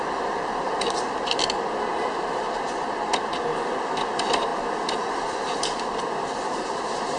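Paper playing cards being picked up and turned over on a table: scattered light clicks and snaps of the card stock, over a steady background hiss.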